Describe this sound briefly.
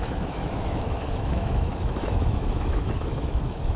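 Wind buffeting the microphone over mountain bike tyres rolling fast on a gravel and dirt trail, with small knocks and rattles from the bike over the bumps.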